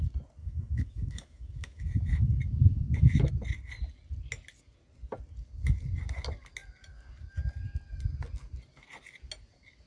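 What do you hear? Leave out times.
Cutlery and dishes clinking in scattered sharp clicks as the barbecued beef rib is cut and served.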